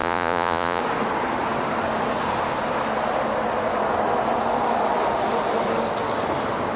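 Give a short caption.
Steady road noise of a moving car, an even rush of tyre and engine sound with no breaks.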